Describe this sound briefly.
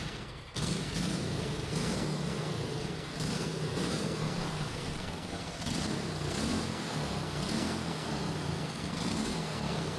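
Briggs & Stratton LO206 kart engine, a single-cylinder four-stroke, starting up and running, its revs rising and falling over and over as the throttle is worked.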